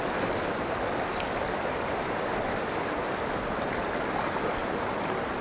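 River water flowing, a steady even rush.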